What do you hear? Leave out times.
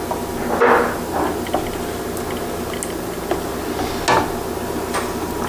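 Immersion blender pureeing tomato soup in the saucepan: a short burst, a brief pause.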